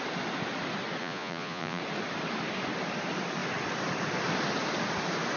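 Ocean surf breaking and washing up a sandy beach, a steady rush of noise with no distinct single waves standing out.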